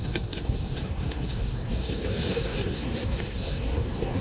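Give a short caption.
Low-pressure compressed air (about 20 PSI) hissing through a blower nozzle into a car's fuel filter, blowing old gasoline out of the outlet in a fine spray.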